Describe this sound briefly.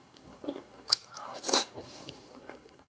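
Close-miked eating sounds: chewing and biting of braised pork and rice eaten by hand, in irregular moist clicks.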